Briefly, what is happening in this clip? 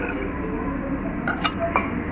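Metal spoon stirring a thin cornflour-and-water paste in a glass bowl, clinking against the glass in irregular light taps, a few close together in bursts, over a steady low hum.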